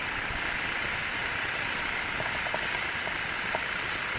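Steady rushing of whitewater rapids on the river, heard from a raft in the current, with a couple of faint ticks about three seconds in.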